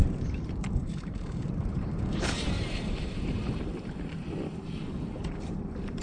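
Wind buffeting the microphone on an open bass boat, a steady low rumble. A short hiss comes about two and a half seconds in, and a few sharp clicks, the loudest near the end.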